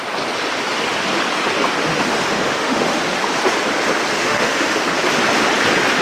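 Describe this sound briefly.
Steady rush of lake water washing against the shore, with a few short sharp ticks over it.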